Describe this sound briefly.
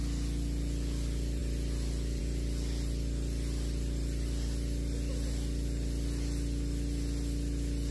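Pressure washer running: the water jet hisses onto concrete over the steady hum of its pump motor.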